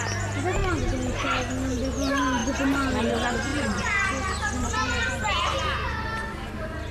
Piazza IV Novembre, Serra De Conti AN, Italia - Kids playing in the garden
You can hear some kids playing in the garden and their mothers talking aswell.
(binaural: DPA into ZOOM H6)